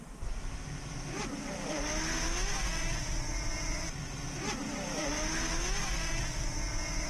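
DJI Mini 2 drone's propellers whirring close by, a steady high whine whose pitch rises and falls as it manoeuvres, over a low rumble. It cuts off suddenly near the end.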